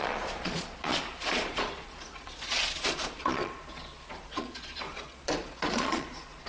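Irregular knocks and scrapes of a barefoot person climbing out of a window frame and down onto wooden planks, hands and feet bumping and rubbing against wood and rough wall, with several sharper knocks.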